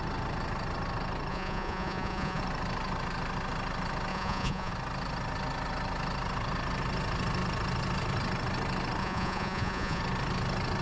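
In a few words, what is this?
tractor engine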